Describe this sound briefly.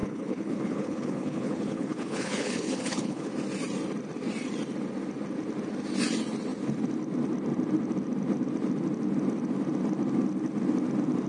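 Steady drone of engine and tyre noise heard from inside a vehicle driving on a wet highway.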